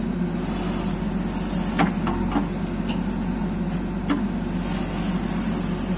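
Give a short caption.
A diesel engine runs steadily at idle.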